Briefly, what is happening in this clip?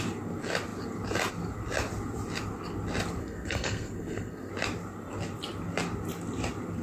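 Mouth-close crunching as a person chews a raw green vegetable.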